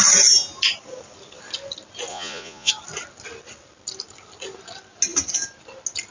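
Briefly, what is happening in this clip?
Close-up eating sounds of watery panta bhat taken by hand: chewing and wet mouth smacks with small clicks.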